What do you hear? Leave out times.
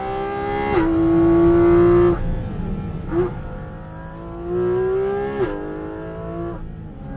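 Porsche 718 Cayman GT4 RS's naturally aspirated 4.0-litre flat-six at full throttle on track. Its pitch climbs steadily through each gear and drops sharply at every upshift, with a few quick rev blips between. The sound cuts abruptly between passes several times.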